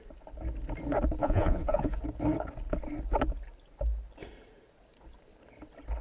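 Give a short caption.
Muffled underwater sound through a waterproof camera housing: irregular swells of water noise and movement, with a few sharp knocks.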